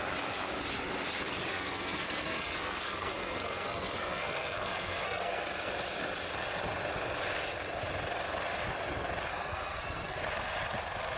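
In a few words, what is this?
helicopter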